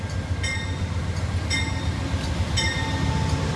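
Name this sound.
passenger train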